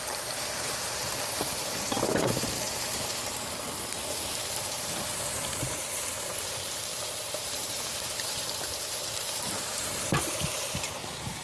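Chicken thighs sizzling steadily as they sear skin side down on an electric griddle. A brief knock comes about two seconds in, and a single sharp tap about ten seconds in.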